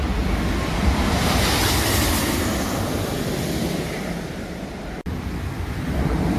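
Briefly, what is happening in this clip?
Busy road traffic: cars, vans and motorbikes passing one after another in a steady, loud rumble that swells as each passes. The sound breaks off abruptly and resumes several times at edits.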